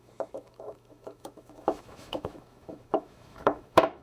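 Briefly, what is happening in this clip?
Pliers clicking and scraping on a small brass-coloured TO5 sensor can clamped in a steel bench vise. It makes a long run of irregular sharp metal clicks as the can is pried at to open it.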